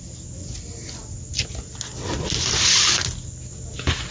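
Plastic comic sleeves and boards being handled: a short crinkling rustle with a few sharp clicks about two and a half seconds in, and another click near the end. A faint steady high buzz underneath.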